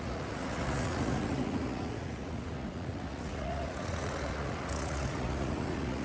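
Several diesel tractor engines running together as a procession of tractors drives along, a steady, dense engine sound.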